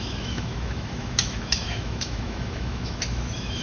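Light clicks and faint scraping of plastic and metal parts being handled: the opened drive mechanism of a Ridgid 18V finish nailer being repositioned by hand. Four sharp clicks come spread over about two seconds, with soft scraping in between.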